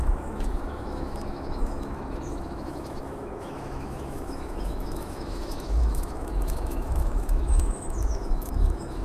London, UK - Filter bed birds
Morning dog walk through the filter beds capturing the birdsong